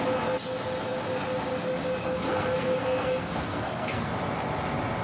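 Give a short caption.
MTR M-Train electric multiple unit heard from inside the car.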